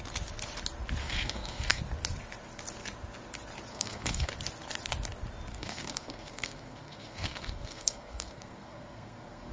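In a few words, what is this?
plastic wrapper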